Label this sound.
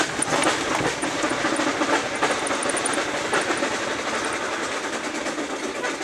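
car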